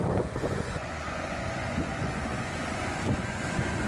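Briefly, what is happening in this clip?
Large farm tractor's engine running steadily under load as it pulls a dragline manure-injection toolbar through the soil, with a few brief louder bursts of noise.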